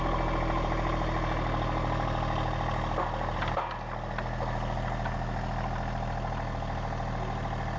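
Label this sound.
tractor engine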